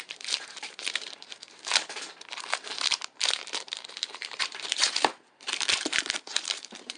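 Plastic granola bar wrapper crinkling as it is pulled and torn open by hand: a dense, irregular run of crackles with a brief pause before the last stretch, fading out shortly before the end.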